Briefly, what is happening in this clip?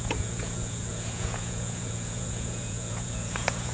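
Rural ambience: a steady high-pitched insect chorus over a low steady hum.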